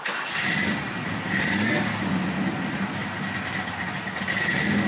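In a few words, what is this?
car engine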